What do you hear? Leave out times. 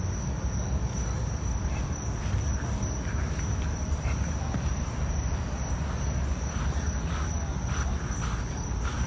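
Insects chirring in one steady, high-pitched drone.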